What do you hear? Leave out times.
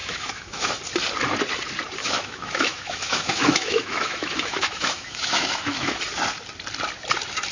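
Muddy canal water being bailed by hand with metal pots by several people at once: an irregular run of scoops and splashes as the water is thrown out.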